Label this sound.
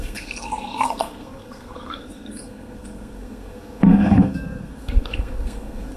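drinking glass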